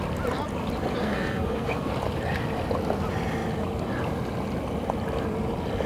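Boat engine running low and steady under wind and water noise, with a few faint, brief higher-pitched sounds over it.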